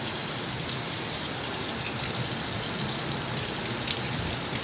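Water running steadily from a kitchen faucet and splashing over carrots into a stainless steel sink as they are rinsed.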